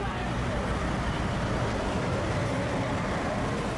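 Large police vehicles' engines running close by, with tyres on the wet road adding a hiss: a steady, loud din.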